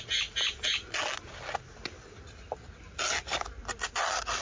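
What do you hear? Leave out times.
Knife point slitting wet banana leaf.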